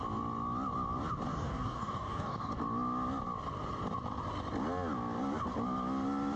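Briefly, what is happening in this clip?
2020 TM EN300 dirt bike engine being ridden hard along a trail, revving up and dropping back over and over as the throttle is opened and closed.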